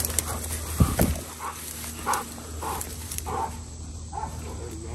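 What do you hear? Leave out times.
Hunting dogs barking repeatedly in short bursts.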